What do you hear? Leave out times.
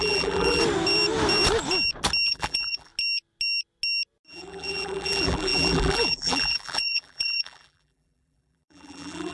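A 250-size FPV racing quadcopter's brushless motors (RCX 1806 2400KV) and HQProp 5040 propellers whining, the pitch rising and falling with the throttle, in several stretches that cut off abruptly.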